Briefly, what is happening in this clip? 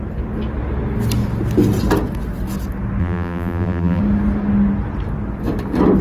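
Scattered metallic clicks and knocks of hands working the door latch mechanism and its linkage inside a steel car door.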